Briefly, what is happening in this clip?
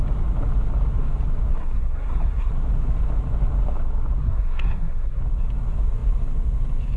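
Steady low rumble of a Toyota FJ Cruiser's engine and tyres heard from inside the cab while driving slowly on a dirt trail, with scattered clicks and knocks from the body and suspension over bumps.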